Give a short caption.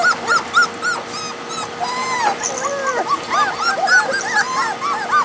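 Several soft-coated wheaten terrier puppies whimpering and yipping: many short, high-pitched cries that rise and fall and overlap one another.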